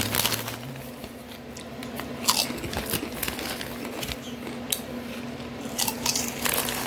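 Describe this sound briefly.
Foil-lined potato chip bag crinkling and rustling in irregular bursts as it is handled and a hand rummages among the chips, over a steady low hum.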